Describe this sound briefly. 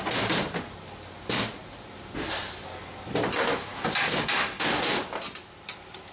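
Hammer tapping an aluminium cover on a Subaru Lineartronic TR690 CVT case to free it from a stuck dowel pin: clusters of sharp metallic knocks, several groups over the span, mixed with the scrape of a screwdriver prying at the cover.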